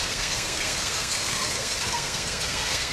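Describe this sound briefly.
Torrential rain mixed with hail pouring onto paving and a carpet: a steady, dense hiss peppered with small ticks of hailstones striking.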